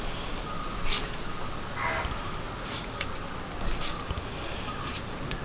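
Knife slicing shallots held in the hand: about ten crisp, irregularly spaced cuts, some in quick pairs. A brief call sounds about one and a half seconds in.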